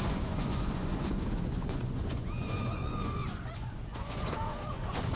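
Wooden roller coaster train running at speed: a loud, steady noise of wheels on the track and rushing wind, with rattling clicks. A rider's held scream comes about two seconds in, and a shorter cry follows near the end.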